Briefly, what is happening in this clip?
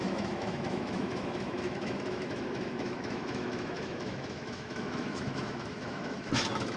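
Deutz D3006 tractor's air-cooled three-cylinder diesel running steadily, a rapid even diesel clatter from its firing strokes.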